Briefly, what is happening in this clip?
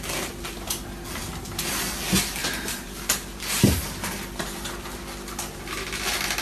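Leather motorcycle race suit rubbing and creaking as the wearer moves and settles into it, with scattered light knocks and clicks from a motorcycle helmet being handled.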